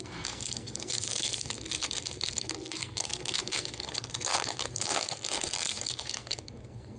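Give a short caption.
Foil wrapper of a Topps Finest trading-card pack being torn open and crinkled.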